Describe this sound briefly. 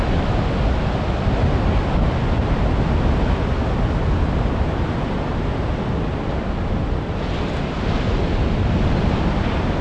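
Ocean surf breaking on a sandy beach.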